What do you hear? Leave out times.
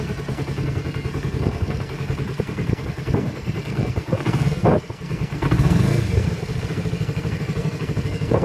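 Kawasaki GPX250R-II's parallel-twin engine idling steadily.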